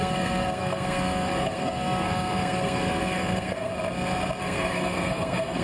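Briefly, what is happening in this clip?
Motor and propeller of a model Predator drone, heard from its onboard camera.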